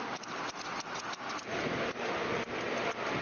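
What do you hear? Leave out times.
Large steel scissors snipping through the shaggy yarn pile of a handmade carpet, several workers clipping at once.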